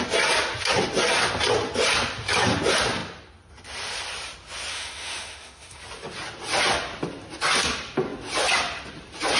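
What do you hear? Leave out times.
Block plane shaving cedar strip planking in quick back-and-forth diagonal strokes, fairing down the high spots where the planks are not level.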